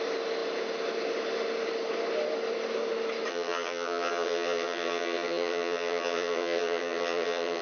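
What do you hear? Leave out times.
Leach 2R-II rear-loader garbage truck running its packer cycle: a steady high-pitched hum from the truck, with a few sharp cracks as the blade crushes the demolition debris of broken wood.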